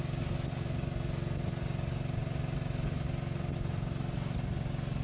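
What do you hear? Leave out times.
Small wooden river boat's motor running steadily at a constant speed, heard from on board.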